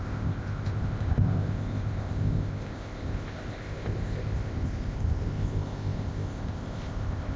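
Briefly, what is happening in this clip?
Road traffic on a busy street: motor vehicles running past.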